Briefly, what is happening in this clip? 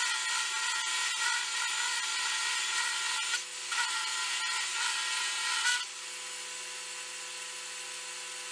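Benchtop milling machine running.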